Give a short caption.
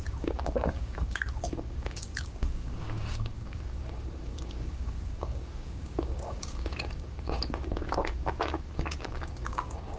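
Close-miked mouth sounds of eating soft ice cream and sherbet off a plastic spoon: scattered wet smacks and lip clicks, with now and then a light scrape of the spoon in the cup.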